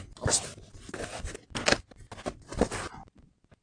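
A small cardboard box being opened and its contents pulled out: rustling, scraping and tearing of cardboard and packing in a quick string of sharp noises, stopping about three seconds in.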